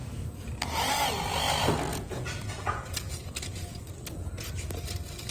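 Handheld electric drill driving a screw into a metal connector fitting set in the edge of an MDF panel, its motor whirring briefly about half a second in. Light clicks and knocks follow.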